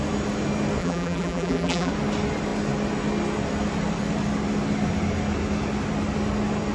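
Steady mechanical room hum: a constant low tone over an even wash of noise, with two faint clicks about one and a half seconds in.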